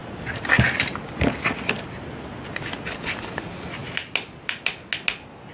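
Rustling, clattering handling noises, then six sharp clicks in quick succession about four seconds in.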